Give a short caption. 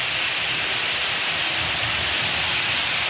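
N-scale model trains running on Kato Unitrack.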